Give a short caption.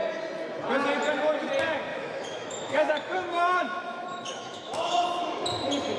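A handball being bounced on a wooden sports-hall floor during play, mixed with players' shouted calls, all echoing in the large hall.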